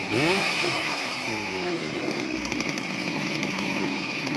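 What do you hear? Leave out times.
Stihl MS 660 Magnum chainsaw's two-stroke engine running on a test.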